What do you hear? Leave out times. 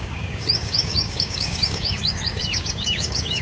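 A small bird singing a fast run of short, falling chirps over a low steady rumble.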